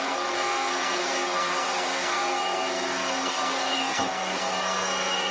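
Steady engine-room machinery noise aboard a tanker: a continuous mechanical drone with several steady tones in it, the pattern of tones shifting slightly about four seconds in.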